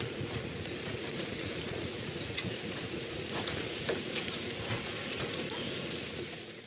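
Button mushrooms sizzling and frying in a cast-iron skillet over a wood fire while they are stirred and turned, with small pops and crackles through the steady sizzle. The sizzle stops abruptly near the end.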